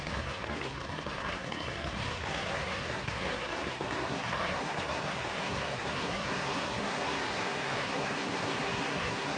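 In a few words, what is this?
firecrackers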